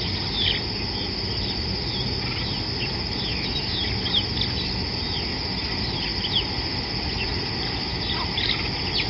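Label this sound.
insects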